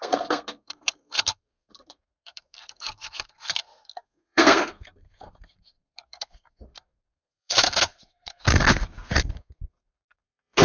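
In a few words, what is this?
gunshot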